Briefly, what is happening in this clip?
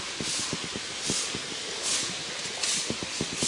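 Long grass broom sweeping stone steps.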